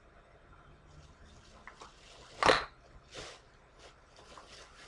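Rustling and handling noise as candles are taken out of a packed bag, with one loud sharp sound about two and a half seconds in and a weaker one shortly after, then a few light clicks.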